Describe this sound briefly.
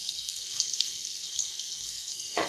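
Chopped onions and green chillies sizzling in a little hot oil in a metal pan: a steady hiss with scattered crackles and pops.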